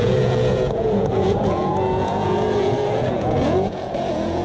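Drift cars' engines revving hard and rising and falling in pitch through a tandem drift run. The revs dip briefly about three and a half seconds in, then pick up again.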